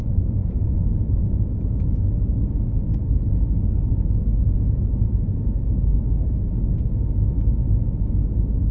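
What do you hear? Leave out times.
Cabin noise of an Airbus A320-family airliner climbing out just after liftoff.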